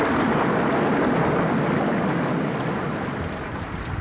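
Loud, steady rushing storm noise of wind and rain. It starts suddenly at the very beginning and eases slightly toward the end.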